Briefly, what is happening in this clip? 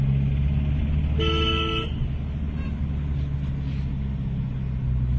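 Diesel tractor engines running in heavy road traffic, their low drone rising and falling in pitch as the machines pass and rev.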